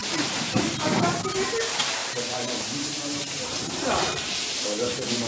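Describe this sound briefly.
People talking over the steady hiss of a water hose spraying down a horse in a tiled wash stall.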